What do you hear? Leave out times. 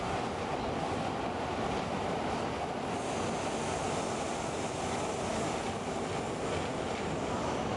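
Stockholm commuter rail Class X10 electric multiple unit running along the line, a steady rolling noise heard from inside the carriage.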